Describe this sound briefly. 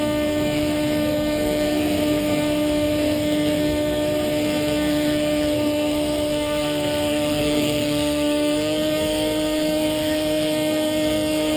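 Steady whine of the FPV Maxi Swift's Hacker A30L brushless motor and propeller in flight, heard from the onboard camera over rushing wind.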